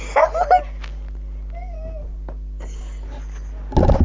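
A few short, high-pitched vocal calls in the first second, a faint brief whine about two seconds in, and a sudden thump right at the end.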